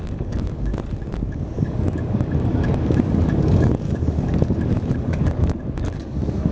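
Car cabin driving noise: a steady low road and engine rumble with occasional small knocks. In the middle, for about three seconds, the turn indicator ticks about three times a second.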